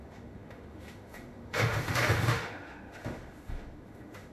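Kitchen oven door being worked: a loud clattering scrape lasting under a second about two seconds in, followed by two light knocks.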